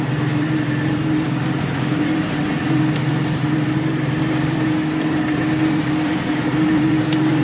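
Boat engine running steadily, a constant even drone that does not rise or fall.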